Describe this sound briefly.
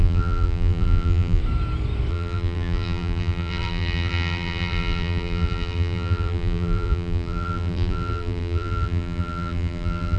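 Reversing alarm of a Sperry Rail Service high-rail truck, one evenly repeated beep as the truck backs up along the track. A low rumble runs underneath it.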